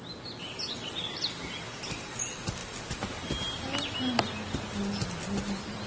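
Birds chirping over a steady background of room and outdoor noise, with a few light clicks. About four seconds in, a person says "no" and laughs.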